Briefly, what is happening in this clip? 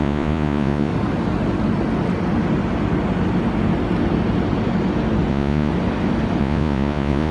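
Outdoor condenser unit of a Saijo Denki split-type air conditioner running with a steady low hum and fan noise.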